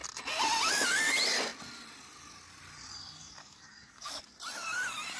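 8S Mojave RC truck's brushless motor whining as it pulls away, the pitch climbing and wavering with the throttle, loudest about half a second in. A fainter wavering whine follows near the end as it runs off down the street, after a few clicks at the start.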